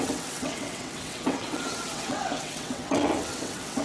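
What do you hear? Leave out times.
Perforated metal skimmer scraping and tapping against an iron kadai in irregular knocks while fried kara boondi is stirred and lifted from hot oil, over a faint steady sizzle. The sizzling has died down, the sign that the boondi is fully cooked.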